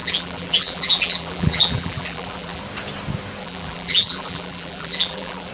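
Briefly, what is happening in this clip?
Munias chirping.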